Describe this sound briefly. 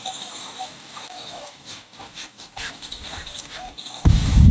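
A silicone pastry brush dabbing and spreading oil-and-flour paste over a thin sheet of dough in a steel plate.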